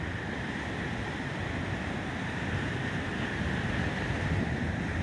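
Ocean surf breaking and washing up the beach, a steady rush of noise, with wind on the microphone.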